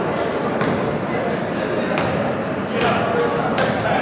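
Indistinct crowd and bench chatter in a gymnasium, with four sharp knocks spread unevenly through it: a basketball bounced on the hardwood court while a free throw is set up.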